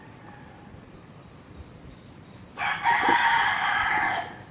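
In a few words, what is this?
rooster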